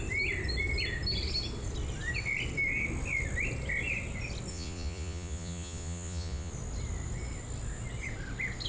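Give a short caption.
A songbird sings short chirping, warbling phrases at intervals over a steady high-pitched buzz of insects.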